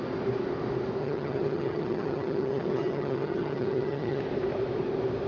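Car driving along a road, heard from inside the cabin: a steady drone of engine and tyre noise with a constant hum.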